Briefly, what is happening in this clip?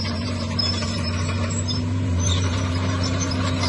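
Heavy diesel engine of a Komatsu bulldozer running steadily under load.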